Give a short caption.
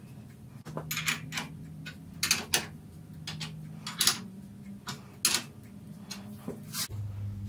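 Box-end wrench on the nuts of the mill table's hold-down clamps: a run of irregular sharp metal clicks and taps as the clamps are tightened down.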